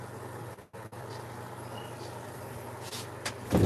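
A steady low hum that drops out briefly about a second in, with a few clicks and low knocks near the end.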